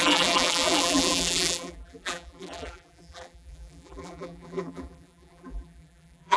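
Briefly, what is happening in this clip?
A 4x6 horizontal metal-cutting bandsaw starts up suddenly and runs steadily, its blade cutting through an aluminum blank with a loud hiss over the motor's hum.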